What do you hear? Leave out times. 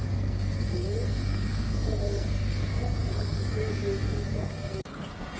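Piston engines of a large twin-engined aircraft running steadily on the runway, a loud low drone.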